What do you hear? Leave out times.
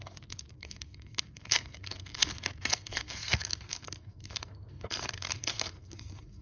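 Foil wrapper of a Pokémon trading card booster pack being handled, torn open and crinkled, with two spells of crackling.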